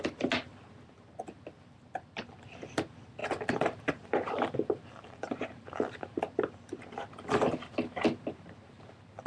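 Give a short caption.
Plastic and cardboard toy packaging being handled and pulled apart.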